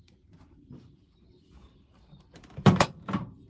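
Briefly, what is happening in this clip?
Laundry rustling as it is pushed into the drum of an Atlant 45Y82 front-loading washing machine.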